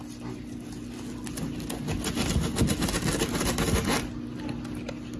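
A knife cutting through the crisp, crackling skin of deep-fried pork belly (lechon kawali): a run of dry crunching and crackling clicks from about one and a half seconds in until about four seconds in, over a low steady hum.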